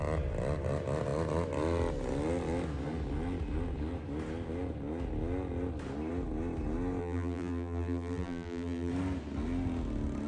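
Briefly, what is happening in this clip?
Piston-engined RC model airplane in flight.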